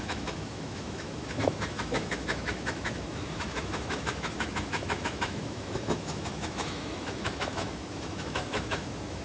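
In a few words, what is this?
felting needle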